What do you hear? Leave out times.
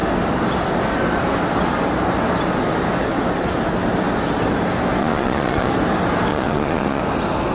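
Steady murmur of a very large crowd of pilgrims, thousands of voices blended into one continuous wash, with a low steady hum underneath.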